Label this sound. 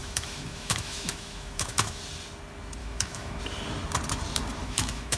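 computer keyboard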